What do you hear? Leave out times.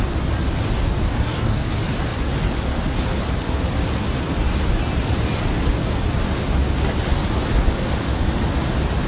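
Steady wind noise on the microphone over the wash of water and the running of a Jeanneau Leader 40 motor cruiser under way.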